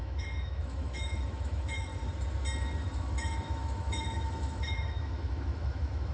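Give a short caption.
Amtrak passenger train with two GE Genesis diesel locomotives pulling past at low speed: a heavy, steady diesel rumble.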